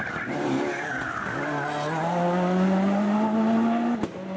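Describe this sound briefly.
Ford Escort WRC and Escort RS Cosworth rally cars' turbocharged four-cylinder engines revving hard through the gears, the pitch climbing and dropping in repeated steps, with sharp cracks between shifts and some tyre squeal.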